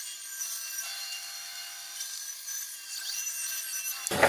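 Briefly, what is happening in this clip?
Bandsaw blade cutting through a slice of log, a steady, thin, high-pitched sawing.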